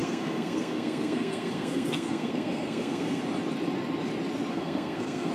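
Steady running noise of a New York City Subway R188 car in motion on the 7 line's elevated track, heard from inside the car, with a faint steady whine over it.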